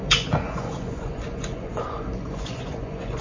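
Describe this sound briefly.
Close-up mouth sounds of a person eating steak and rice by hand.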